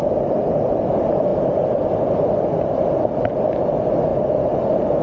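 Waterfall pouring close by: a steady rush of falling water and spray.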